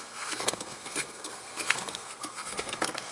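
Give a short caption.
Irregular rustling with scattered light clicks and knocks: handling noise as a camera is moved close over fabric car seats.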